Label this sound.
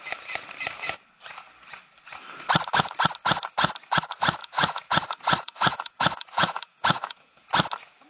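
airsoft gun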